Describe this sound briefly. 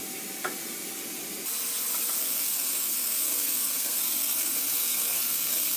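Vertical milling machine facing a steel part held in its vise.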